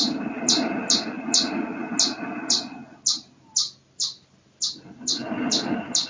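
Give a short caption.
A bird calling.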